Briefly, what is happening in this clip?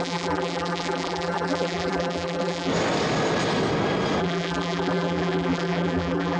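Airbus A330-300's two General Electric CF6-80E1 turbofans at takeoff thrust as the airliner lifts off and climbs past.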